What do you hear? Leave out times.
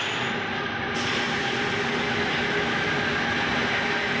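Steady, loud din of running factory machinery.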